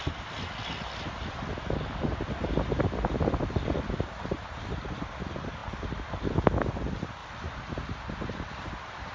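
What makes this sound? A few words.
wind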